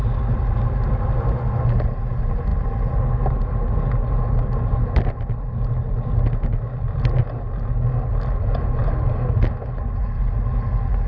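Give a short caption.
Steady wind rush and road rumble on a camera riding with a road bicycle at race speed, heavy and low, with scattered sharp clicks throughout.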